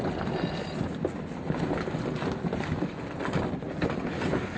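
Wind and water noise aboard a sailing yacht under way, with wind buffeting the microphone and scattered small knocks and clicks.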